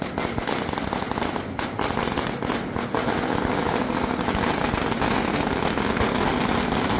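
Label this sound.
firecracker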